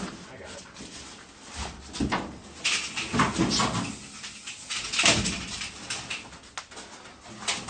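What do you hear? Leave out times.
Irregular metal clunks and scrapes as a steel pickup bed is shifted by hand on the truck frame and a wire-mesh cart is moved into place beneath it, with voices between the knocks.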